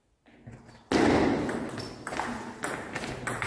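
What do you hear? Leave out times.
Table tennis rally: the ball clicking off the bats and the table in quick succession.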